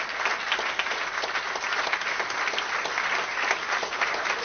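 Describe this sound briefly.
Audience applauding steadily, a dense patter of many hands clapping, with a few voices calling out.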